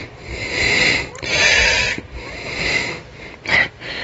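A person breathing close to a headset microphone: three soft breaths about a second apart, then a short sharp sniff near the end.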